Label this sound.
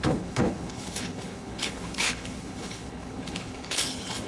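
handsaw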